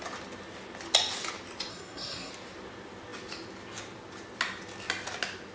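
Small clicks and taps of a cardboard gift box being handled and turned over in the hands: one sharper click about half a second in and a few lighter ones near the end.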